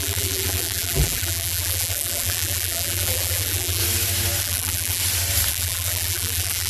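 Tomatoes, onions, cashews and garlic frying in a nonstick pan with a steady sizzle, cooking down with salt until the tomatoes soften. A low steady hum runs underneath, and there is one soft knock about a second in.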